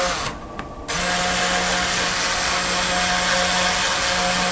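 A small LEGO 9V electric motor whirs steadily, powered straight from a 9V battery box's output connector. It cuts out about half a second in and starts again about a second in, as the contact is broken and made again.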